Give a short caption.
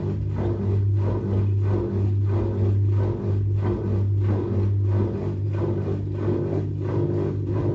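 Fisher & Paykel WL8060P1 front-loading washing machine starting up again after a pause in its cycle.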